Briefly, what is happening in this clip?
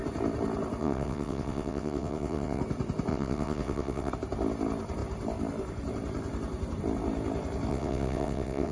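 Bell UH-1 Huey helicopter hovering low, its engine and two-bladed rotor running steadily with a fast, even pulsing beat.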